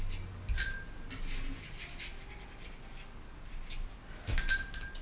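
Metal watercolour palettes and a ceramic paint dish being moved and handled on the table: two short ringing clinks, about a second in and near the end, the second the louder, with light handling noise between.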